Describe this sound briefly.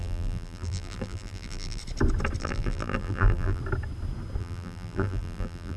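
Wind rumbling on the microphone.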